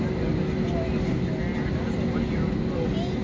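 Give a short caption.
Airliner cabin noise of an Airbus A321-231 taxiing, heard from a window seat over the wing: a steady rumble with a constant hum from its IAE V2500 engines at low taxi power.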